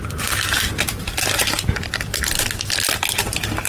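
Small plastic zip-lock bag of dried herbs crinkling faintly as it is handled and opened, in quick irregular crackles.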